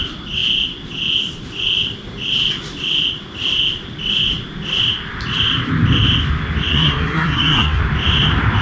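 A cricket chirping in a steady rhythm, nearly two chirps a second, faint, with a low rumble from about five seconds in.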